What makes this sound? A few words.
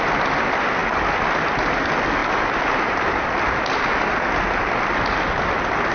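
applause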